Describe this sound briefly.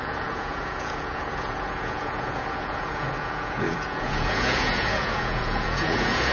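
Car engine running under a learner driver.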